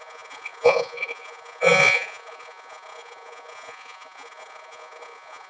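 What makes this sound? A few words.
burp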